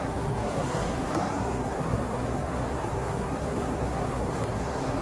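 Steady outdoor background noise, mostly low rumble, with a faint click now and then.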